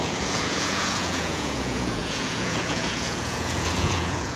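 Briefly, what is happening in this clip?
City traffic: cars driving past on wet asphalt.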